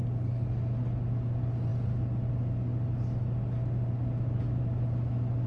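Steady low hum of room noise, unchanging throughout, with a faint thin higher tone above it.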